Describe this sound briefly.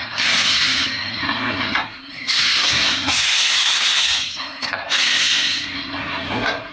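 Automatic 4-cavity PET bottle blowing machine running.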